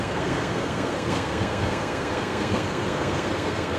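Steady roar inside a Boeing 737-800 cockpit as the jet slows on its landing rollout on a wet runway: engine and airflow noise with a few faint ticks.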